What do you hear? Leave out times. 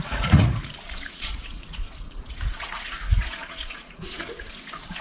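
Water trickling and splashing.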